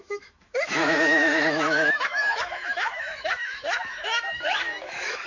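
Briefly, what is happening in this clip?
Laughter.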